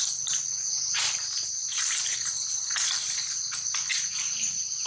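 A steady, high-pitched insect chorus, with a few short crackles and rustles of dry leaves as monkeys handle and move over them.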